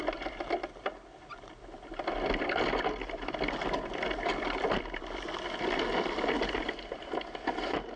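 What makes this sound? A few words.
grass rustling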